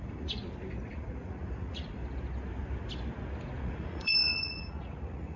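Small birds giving short high chirps about once a second over a steady low outdoor background. About four seconds in, a single bright metallic ding rings for about half a second, the loudest sound here.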